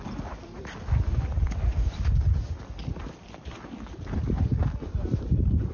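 Footsteps crunching on snow as someone walks, with wind rumbling on the phone's microphone.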